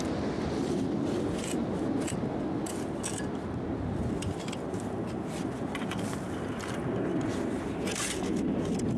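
Snow shovel fitted with a Leanlever lever handle scraping and clinking as it digs into and lifts heavy wet snow. There is a scatter of short, sharp scrapes, with two longer, louder ones near the end, over a steady background noise.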